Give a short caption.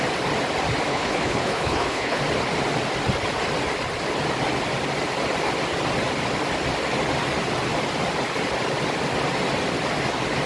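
Heavy rain falling steadily, an even wash of noise that holds the same level throughout.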